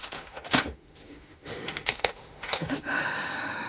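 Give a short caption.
Sharp clicks and light metallic clatter of metal clips being picked up and handled, in an irregular string.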